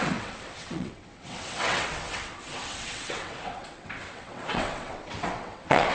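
Hands sliding along and pressing metal-reinforced drywall corner tape onto the corner of a door opening: a series of dry rubbing swishes, the loudest about five and a half seconds in.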